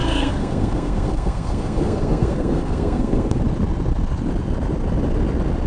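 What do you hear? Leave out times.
Royal Enfield Himalayan's 411 cc single-cylinder engine running steadily as the bike rides along.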